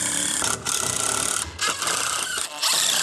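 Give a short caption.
Woodworking power tools on pressure-treated 2x4 lumber in short back-to-back stretches: a sliding miter saw and a cordless drill driving screws.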